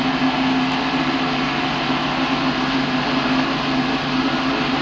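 Steady low hum over an even hiss: the background noise of an old lecture recording.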